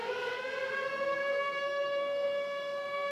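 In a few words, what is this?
siren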